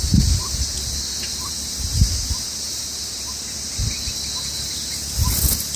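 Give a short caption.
Insects buzzing in a steady high drone.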